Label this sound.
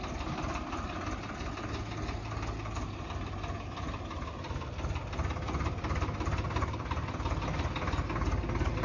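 tractor engine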